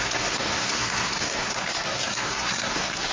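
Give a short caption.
Steady rain falling: an even hiss dotted with many small drop ticks.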